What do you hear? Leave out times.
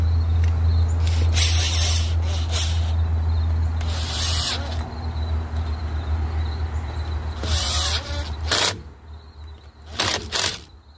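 Hands fitting a carburetor and its plastic air-filter housing onto a small cultivator engine: scattered clicks, plastic clunks and short rustles, over a steady low hum and a thin steady high insect trill.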